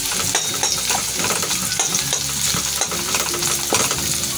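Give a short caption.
Chopped onion, garlic and ginger sizzling in hot vegetable oil in a metal kadai, stirred with a spatula that scrapes and taps against the pan again and again.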